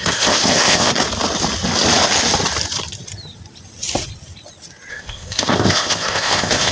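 Dry coconut fibre (coir) rustling as hands press and spread it by the handful, in two spells with a lull between and a couple of sharp ticks.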